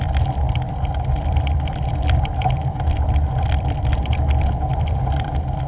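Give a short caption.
Bicycle ride heard from a handlebar- or helmet-mounted action camera: a steady rumble of wind on the microphone and tyres on a tarmac path, with small rattles and clicks.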